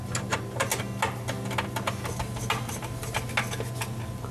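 Light irregular clicks and ticks of a Torx screwdriver turning and seating screws into a plastic dishwasher pump separator, a few a second, over a low steady hum.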